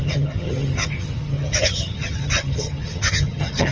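Felt-tip marker writing on paper: faint, irregular short strokes as letters are written.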